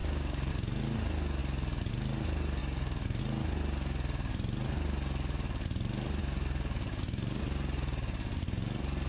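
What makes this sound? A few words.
snowblower engine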